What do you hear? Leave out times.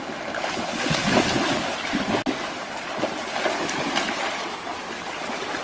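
Shallow rocky stream rushing and rippling over stones.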